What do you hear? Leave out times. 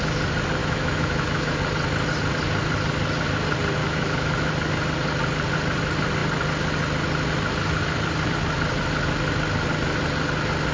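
A car engine idling steadily, with a steady high tone running over it.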